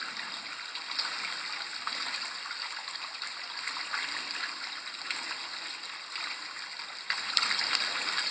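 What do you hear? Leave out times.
Air bubbling up through koi-pond water from a submerged aeration hose: a steady bubbling and splashing as the bubbles break the surface.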